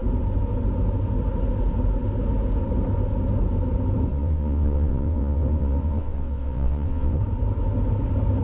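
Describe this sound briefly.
Steady low rumble of wind buffeting the microphone, mixed with road and tyre noise from riding a road bike at racing speed.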